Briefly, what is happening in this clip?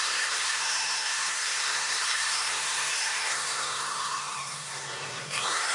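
Power drill spinning an abrasive disc against the metal lathe bed to clean and smooth its surface: a steady motor whine with a scrubbing noise.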